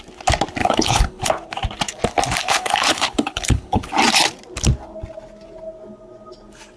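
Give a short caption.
Cardboard box of trading cards being torn open and its foil card packs crinkling and knocking as they are pulled out and set down.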